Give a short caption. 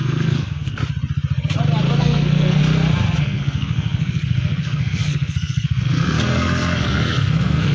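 Small petrol motor-scooter engines running steadily at low speed as scooters ride up, with people talking over them.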